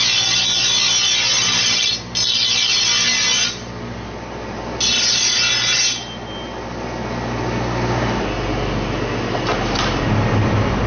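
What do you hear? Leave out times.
Steel sword blade pressed against a spinning grinding wheel in repeated passes: bouts of harsh, hissing grinding that cut off suddenly between passes, over the steady hum of the grinder motor.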